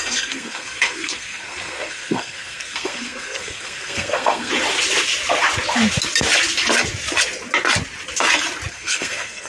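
Forks clinking and scraping against plates and a metal pan while people eat, in scattered light taps with a few sharper clinks past the middle.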